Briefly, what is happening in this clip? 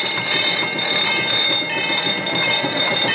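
Railroad crossing signal bell ringing steadily while the crossing gates are down, over the rolling noise of a small train approaching the crossing.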